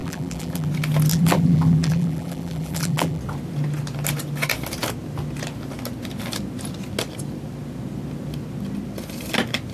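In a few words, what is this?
keyboard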